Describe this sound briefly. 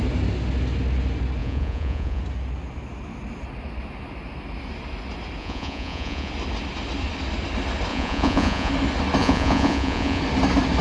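A DB Class 420 electric multiple unit runs past close by, with an electric motor whine and its wheels clattering over rail joints.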